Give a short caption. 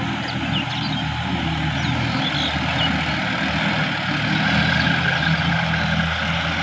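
Sonalika DI-50 RX tractor's diesel engine running steadily under load while it works through a flooded rice paddy. Its pitch wavers a little.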